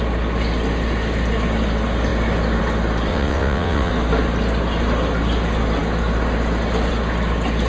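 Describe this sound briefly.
Steady rush of moving water with a low, constant hum under it: a running reef aquarium's water circulation and pumps.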